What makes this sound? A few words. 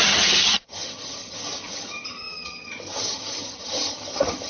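scouring pad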